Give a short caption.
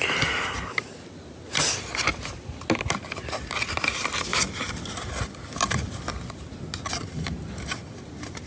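Phone case being pried off a phone by hand: irregular plastic clicks and scraping.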